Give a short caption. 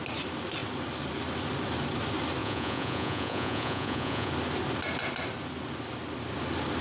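Frozen mixed vegetables sizzling in a metal wok as a spatula stirs, scraping and tapping against the pan in sharp clicks.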